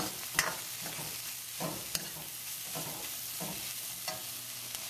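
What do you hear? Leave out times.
Sliced bell peppers, carrots and onion sizzling in hot oil in a wok while a spatula stirs them, with a steady hiss and a few sharp clicks of the spatula against the wok.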